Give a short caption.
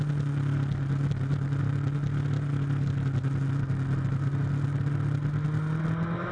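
A Suzuki GSX-R1000 K2's inline-four engine running under way, heard onboard with wind rush.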